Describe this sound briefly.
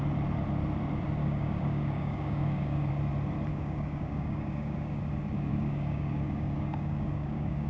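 John Deere tractor engine running under steady load, driving a Seppi flail mulcher through dry grass, with a continuous drone.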